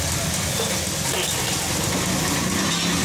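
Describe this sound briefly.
Steady low mechanical rumble.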